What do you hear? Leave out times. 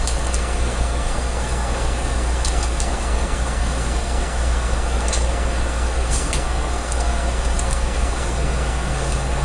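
A steady low hum.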